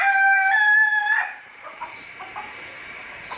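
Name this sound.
chicken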